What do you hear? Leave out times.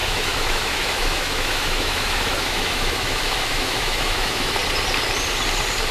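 Steady rushing of a shallow creek running and trickling over sandstone ledges into a pool.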